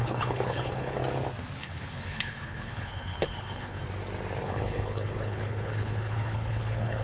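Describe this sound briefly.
A metal spoon clinking and scraping against a stainless steel bowl as a salad is tossed and served, in scattered sharp clicks. Underneath is a steady low hum.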